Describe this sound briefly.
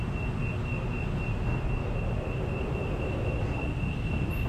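MRT Yellow Line monorail car standing with its doors open over a steady low hum.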